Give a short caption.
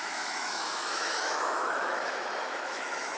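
Small turbine engines of model jets, SM Viperjets and a Jetlegend MiG-29, taking off one after another.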